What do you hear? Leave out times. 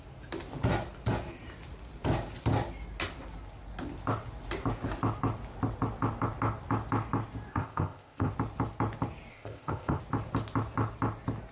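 Metal spatula scraping and knocking against a wok while stirring pork belly pieces rendering their fat.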